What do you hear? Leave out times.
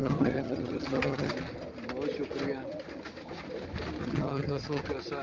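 Many domestic pigeons cooing together in a small loft, the calls overlapping throughout.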